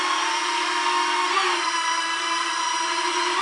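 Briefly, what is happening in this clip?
Small toy quadcopter's motors and propellers whining in flight, the pitch wavering up and down.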